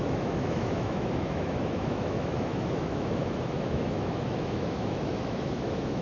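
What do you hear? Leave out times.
Ocean surf breaking on a beach: a steady, unbroken rush of waves.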